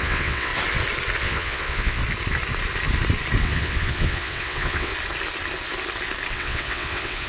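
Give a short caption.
Fish frying in hot oil in a pot.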